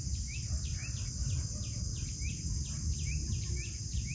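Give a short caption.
Outdoor insect chorus.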